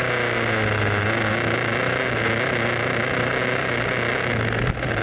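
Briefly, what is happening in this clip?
Small two-stroke petrol engine of an HPI Baja 5B SS gas RC buggy, heard from a camera on the car, revving up and down with the throttle over a steady rush of road and wind noise.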